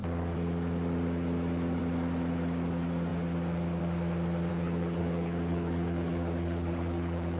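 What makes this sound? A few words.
propeller airplane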